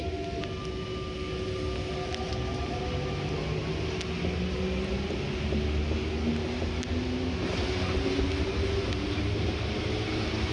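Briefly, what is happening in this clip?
Inside a rubber-tyred MP89 CC Paris Métro train pulling away from a station. The traction motor whine glides upward in pitch as the train accelerates, over a steady rumble of the running gear.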